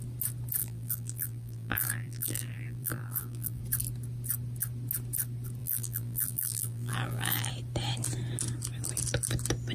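Rapid, irregular small sharp clicks, several a second, from long fingernails and tiny plastic miniature-food pieces being picked up and set down on a toy plate. A steady low hum runs underneath.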